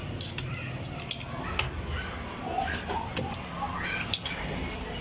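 Soldering iron working the solder joints of an amplifier IC on a circuit board during desoldering: faint, scattered small clicks and crackles over a low steady background.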